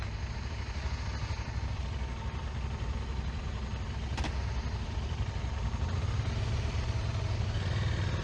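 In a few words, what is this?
motorcycle engine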